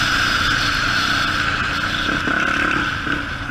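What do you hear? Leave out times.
Dirt bike engine running on the move, its pitch rising and falling with the throttle.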